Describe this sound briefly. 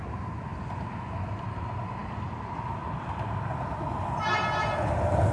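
Traffic crossing a steel truss highway bridge overhead.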